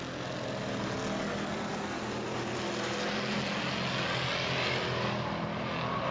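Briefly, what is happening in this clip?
A pack of hobby-class pickup race trucks running at speed together, several engines at once.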